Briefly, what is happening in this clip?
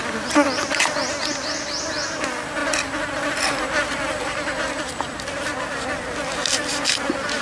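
Knife chopping on a wooden cutting board in scattered sharp clicks.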